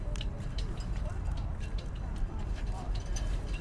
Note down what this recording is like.
Brighton Beach Dinghys, breezy day on Brighton Beach.